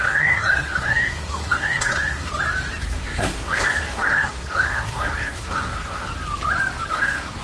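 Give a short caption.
Australian magpies singing.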